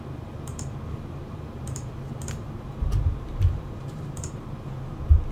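Computer keyboard keystrokes and mouse clicks, about eight separate sharp clicks spread out over a faint steady low hum, with a few dull low thumps in the middle and near the end.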